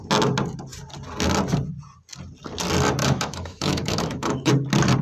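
A makeshift plywood door being shifted and shut against its metal frame: a busy run of knocks, scrapes and rattles of wood on metal.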